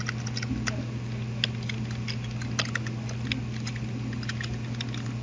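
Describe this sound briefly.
Computer keyboard typing: faint, irregular keystroke clicks, with a steady low hum underneath.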